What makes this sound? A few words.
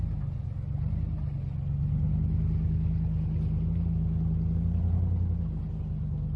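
pickup truck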